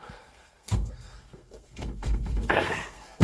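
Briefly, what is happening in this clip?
A man climbing up into a tractor cab: breathing hard.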